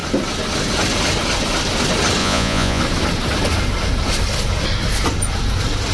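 Ashok Leyland truck's diesel engine idling, heard from inside the cab as a steady low rumble, while it builds air pressure for the brakes.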